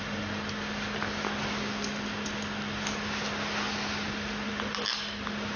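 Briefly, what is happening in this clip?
Steel bolts clinking and clicking as they are picked up and set by hand into the bolt holes of a manual gearbox's rear cover: a scatter of short, sharp metallic ticks, some in quick little clusters, over a steady low background hum.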